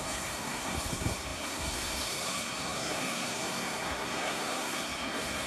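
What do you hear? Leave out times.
Steady machine running noise with a faint high whine, and now and then a short metallic click, as when steel collars and rods are handled and adjusted.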